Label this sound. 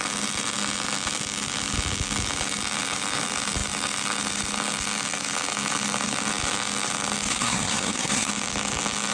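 welding arc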